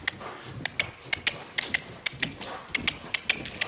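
Racehorse cantering on the lunge in a sand arena: a run of sharp clicks and knocks from hooves and tack, often in close pairs about every half second.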